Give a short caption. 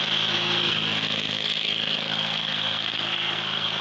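Small lawn-tractor engine running steadily under load on a home-built four-wheeler, its sound swelling and easing a little as it is driven.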